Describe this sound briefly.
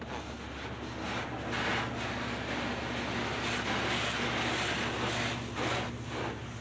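Southern Pride Turbo automatic car wash working over the car, heard from inside the cabin: water and wash equipment rushing against the glass and body.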